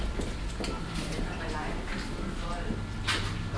cologne, apostelnstrasse, bekleidungsgeschäft
soundmap: köln/ nrw
atmo in einem bekleidungsgeschäft, mittags
kundengespräche, kleiderbügel, hintergrundsmusik
project: social ambiences/ listen to the people - in & outdoor nearfield recordings